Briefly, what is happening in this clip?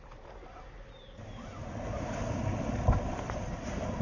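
A hooked pike thrashing and splashing at the water's surface, the frog lure in its mouth, with two sharper slaps in the water.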